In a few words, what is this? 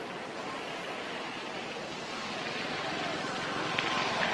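wind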